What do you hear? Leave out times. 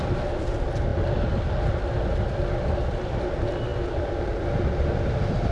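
Steady wind and road rumble on a riding cyclist's camera microphone amid city traffic.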